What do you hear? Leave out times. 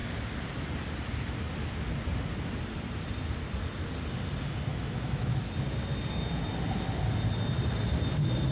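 Steady hiss of traffic on a wet street.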